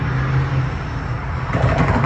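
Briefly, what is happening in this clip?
Railway station background noise, steady.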